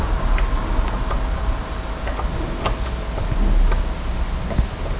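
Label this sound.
button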